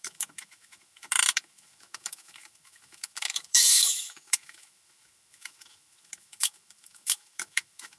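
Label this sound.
chainsaw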